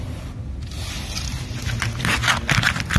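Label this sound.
plastic bag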